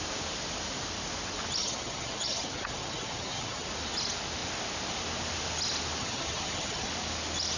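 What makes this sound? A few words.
bird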